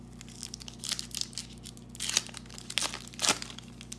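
Foil wrapper of a hockey card pack being torn open and pulled apart by hand: irregular crinkling and crackling, loudest a little after two seconds and again around three and a half seconds in.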